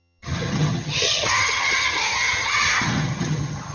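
Young cheerleaders shouting a cheer together, starting about a second in, over heavy thumps of stomping on the wooden gym floor and the noise of the crowd.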